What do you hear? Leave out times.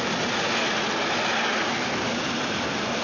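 A train passing loudly.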